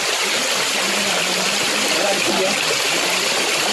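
Small waterfall spilling down a rock face into a shallow stream: a steady rush and trickle of water.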